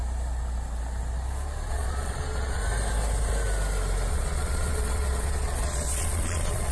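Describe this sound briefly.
Car engine running as the car drives along a snowy forest track.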